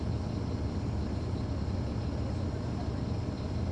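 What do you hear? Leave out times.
Interior of a 2009 NABI 40-foot transit bus with a Caterpillar C13 ACERT inline-six diesel and ZF Ecomat automatic transmission.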